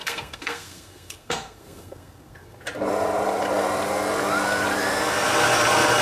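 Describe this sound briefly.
A few clicks and knocks.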